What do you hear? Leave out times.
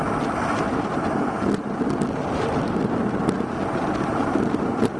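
Steady rush of wind and road noise on the microphone of a handlebar-mounted Cycliq Fly 12 camera while the bicycle rolls along, with a few brief clicks and knocks later on.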